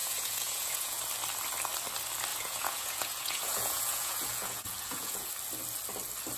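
Chopped onions sizzling in hot oil in a nonstick kadai. The sizzle starts suddenly as they go in, with the scrape of a spatula stirring them against the pan.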